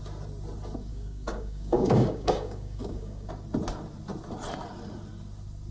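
A few knocks and clatters of objects being handled. The loudest is a double thump about two seconds in, with smaller knocks around it and again near four seconds, over a steady low hum.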